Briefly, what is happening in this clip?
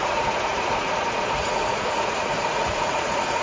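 Large horizontal band sawmill running, its blade cutting lengthwise through a big hardwood log: a steady mechanical whir with a held whining tone.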